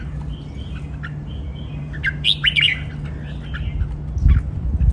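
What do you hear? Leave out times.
Caged red-whiskered bulbuls singing.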